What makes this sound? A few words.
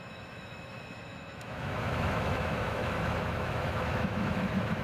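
diesel locomotive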